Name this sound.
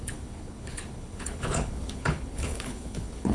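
hammer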